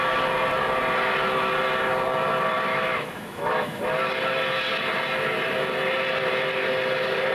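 Steam whistle blowing a chord of several steady tones: a long blast, a short toot just after three seconds in, then another long blast.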